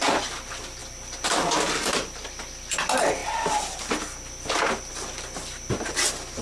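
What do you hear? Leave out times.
Cardboard shipping box being opened by hand: scraping and rustling of cardboard and tape with many sharp taps and knocks.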